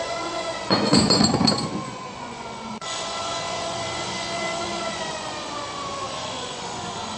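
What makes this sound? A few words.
clutch parts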